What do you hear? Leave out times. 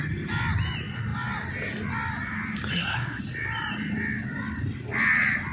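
Many birds calling over a steady low hum.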